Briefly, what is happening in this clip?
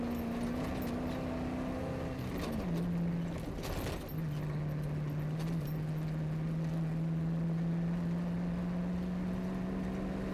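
Off-road rally car's engine pulling across rough grassland, its note climbing slowly in each gear and dropping sharply at several gear changes. Occasional knocks and rattles come from the car over bumps.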